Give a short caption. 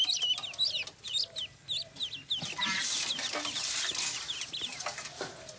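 A brood of ducklings peeping: many high, rapid peeps in overlapping runs.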